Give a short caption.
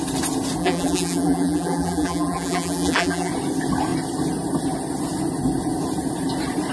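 Steady low hum of room noise.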